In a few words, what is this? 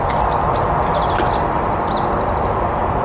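songbird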